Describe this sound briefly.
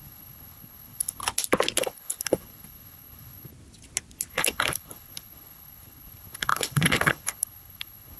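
Lipstick tubes being handled one after another.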